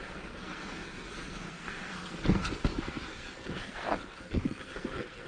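Wind on the microphone of a camera on a mountain bike riding a dirt trail, with the bike knocking and rattling over rough ground; a cluster of sharp knocks starts about two seconds in, a few more follow near the end.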